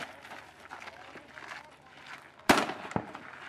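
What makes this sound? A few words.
gunfire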